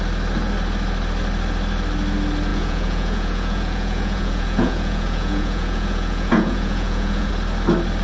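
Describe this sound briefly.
Mahindra Max 26XL compact tractor's diesel engine idling steadily.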